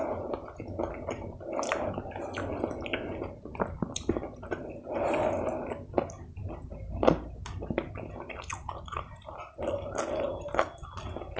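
Close-miked wet chewing and mouth sounds from eating chicken curry with rice by hand, mixed with the squelch of fingers working rice on a steel plate. Many short sharp clicks throughout, the loudest one a little past the middle.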